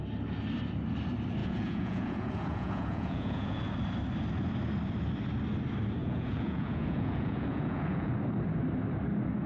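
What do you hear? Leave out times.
Business jet turbofan noise.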